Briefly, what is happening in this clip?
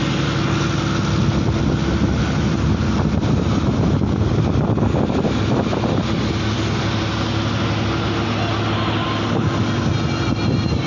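Fishing boat's engine running steadily under way, with water rushing and splashing along the wooden hull.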